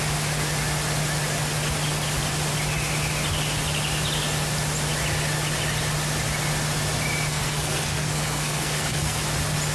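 A steady low hum under a constant hiss, with a few faint high bird chirps between about three and eight seconds in.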